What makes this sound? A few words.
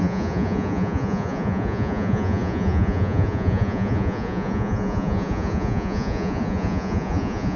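ship engine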